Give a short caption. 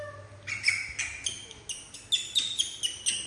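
Young macaques calling: a few soft, mid-pitched coos.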